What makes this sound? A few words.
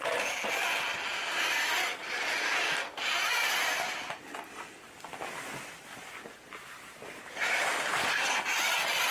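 toy car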